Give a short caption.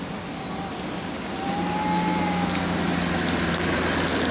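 A small child crying faintly in the distance, a couple of drawn-out wavering wails, over a low steady hum of outdoor background noise.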